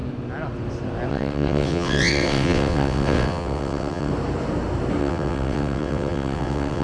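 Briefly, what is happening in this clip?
Steady low hum of a shop interior lined with refrigerated display cases and coolers, with faint background voices.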